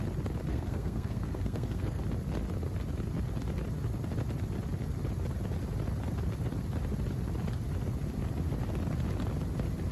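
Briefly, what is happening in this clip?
Waco UPF-7 biplane's seven-cylinder Continental W-670 radial engine running steadily in flight, heard from the open cockpit with heavy wind rush on the microphone.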